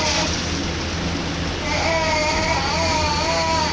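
Cat meowing from inside a closed bathroom vanity cabinet where she is stuck: a short meow at the very start, then a longer, wavering meow about two seconds in.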